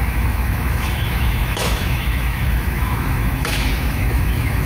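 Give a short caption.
Open-air ambience on a ball field: a low steady rumble with faint bird calls.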